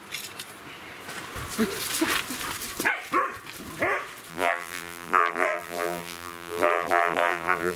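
Several dogs barking and yipping during rough play, with many short barks in quick succession from about three seconds in.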